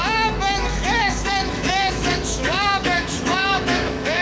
Rosenthaler Platz, Kiosk - crazy singer, by deddy has gone
04.03.2009 19:00
by deddy has gone, no longer johnny cash at this place, now here's a construction site. a crazy guy is singing weird things.
Berlin, Deutschland, 4 March 2009, 19:00